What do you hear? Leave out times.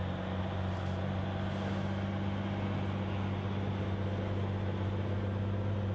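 Fendt 828 tractor's diesel engine running steadily under load while pulling a plough, with a deep even hum that grows gradually louder.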